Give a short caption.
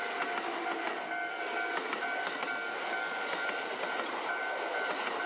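Japanese level-crossing warning bell ringing with a steady, repeating two-tone ding.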